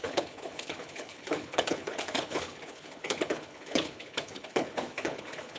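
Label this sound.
hail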